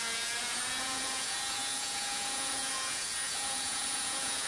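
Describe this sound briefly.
Handheld power tool with a flat blade running, cutting away the old perished bath sealant: a steady motor whine whose pitch wavers and dips as the blade is pushed along the joint.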